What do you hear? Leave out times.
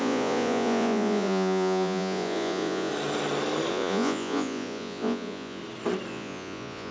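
Chevrolet work-stock diesel pickup making a full-throttle pull down the track.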